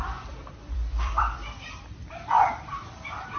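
Young puppies whimpering and yipping, about four short separate cries spread over a few seconds.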